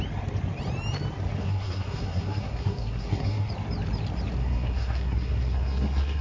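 Boat motor running low and steady, with a bird calling over it from about one and a half seconds in: a rapid series of short, falling high notes, about five a second, lasting some three seconds.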